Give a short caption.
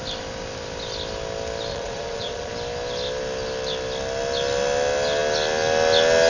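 Audio tone from a square-wave oscillator fed through a four-pole sine-wave filter and played on a loudspeaker. As the oscillator is tuned up from 39 Hz toward 144 Hz, the tone rises slowly in pitch and grows louder.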